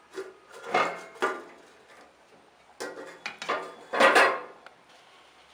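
Kitchen utensils clattering: a spoon and metal vessels knocking and clinking in a handful of separate strokes, in two clusters with a short lull between, the loudest near the end of the second cluster.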